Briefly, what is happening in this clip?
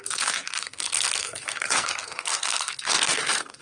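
Plastic wrapper of a Britannia Bourbon biscuit pack crinkling and tearing as it is handled and opened by hand: dense, continuous crackling for most of the time.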